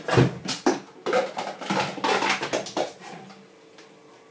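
Plastic food containers being stacked and handled on a kitchen counter: a quick run of knocks and lid clicks for about three seconds, then only a few faint knocks.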